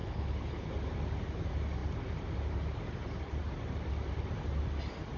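A heavy diesel vehicle engine idling: a steady low rumble with a rough, noisy wash over it.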